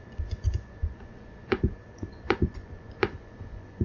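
Computer keyboard keystrokes and mouse clicks: about seven separate sharp clicks, some lighter and some louder, spread over four seconds, with a faint steady high-pitched tone underneath.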